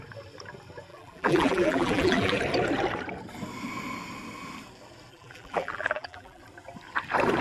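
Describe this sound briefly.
A scuba diver breathing through a regulator underwater.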